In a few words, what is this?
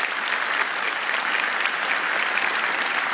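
applause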